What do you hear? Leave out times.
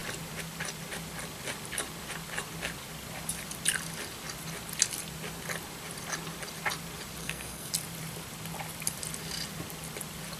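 Close-miked chewing and lip smacking of soft cooked food eaten by hand, a stream of irregular wet clicks.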